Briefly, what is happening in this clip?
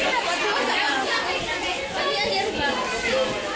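A crowd of young children and adults chattering and calling out over one another, no single voice clear.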